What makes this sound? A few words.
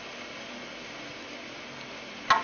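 background noise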